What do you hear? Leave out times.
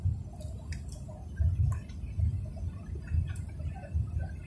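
Low rumble of a moving car heard from inside, with irregular low thumps and faint clicks.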